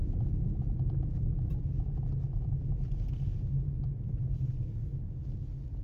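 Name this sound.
car interior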